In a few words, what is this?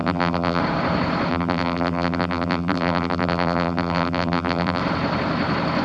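diesel engine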